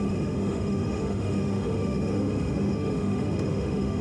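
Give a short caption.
Cabin noise inside a Bombardier CRJ-900 airliner in flight: the steady drone of its rear-mounted GE CF34 turbofan engines and rushing airflow, with a low hum and several thin, steady whining tones over it.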